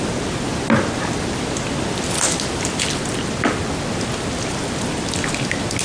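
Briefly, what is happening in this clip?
Kitchen scissors snipping soaked rice vermicelli over a bowl of water.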